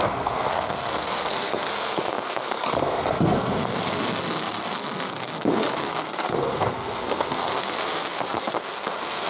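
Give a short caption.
Fireworks display.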